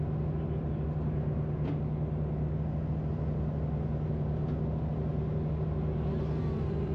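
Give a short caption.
Engine of heavy equipment running at a steady, unchanging speed, with a few faint clicks and knocks over the drone.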